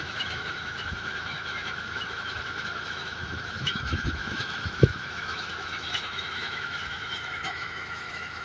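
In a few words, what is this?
tractor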